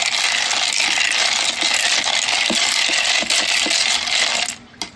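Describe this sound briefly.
Ice cubes clattering against the sides of a plastic tub as a long metal spoon stirs them quickly through avocado milk, in a steady run of clinks with a few short pauses.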